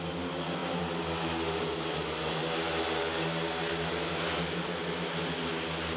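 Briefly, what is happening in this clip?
Speedway motorcycles, 500 cc single-cylinder methanol-burning racing engines, running flat out together as four riders lap the track. A loud, steady blend of several engine notes at once, with no let-up.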